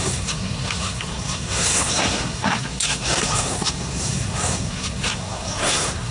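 Several people slurping noodles and chewing, in short wet slurps, with small clicks of chopsticks against porcelain bowls.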